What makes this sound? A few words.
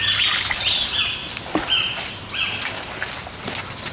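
stones and dirt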